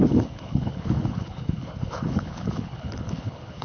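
Footsteps crossing a rusty steel plate laid over a ditch as a footbridge: a run of irregular knocks as the plate is walked on.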